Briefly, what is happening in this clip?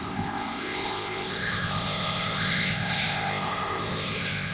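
Radio-controlled model helicopter flying aerobatics: a steady whine of motor and rotor whose pitch slides up and down as it manoeuvres, with a constant low hum under it.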